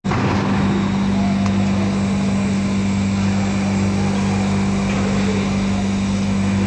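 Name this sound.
machinery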